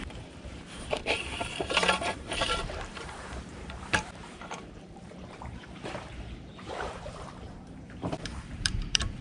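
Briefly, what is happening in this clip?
Hollow camp poles and a folding cot frame being handled and fitted together: scattered clicks and knocks.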